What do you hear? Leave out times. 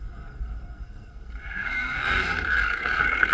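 Wind rumble on the microphone under a faint, steady high engine tone.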